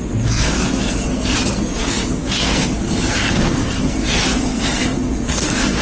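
Silicone spatula stirring crumbly chhena and sugar in a glass bowl: repeated soft scraping strokes, about two a second.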